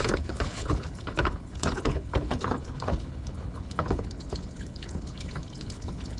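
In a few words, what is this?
sink drain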